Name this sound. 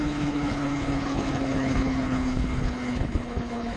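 motorcycle engine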